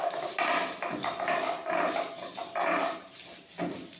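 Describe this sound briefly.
Spices being ground to a paste on a shil-nora, the Bengali flat grinding stone and hand stone: stone scraping over stone in quick back-and-forth strokes.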